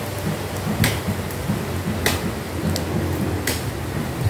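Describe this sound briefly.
A small outdoor fire of dry grass and leaves crackling.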